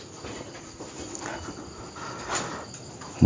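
Crickets and other night insects chirring steadily in high, continuous tones.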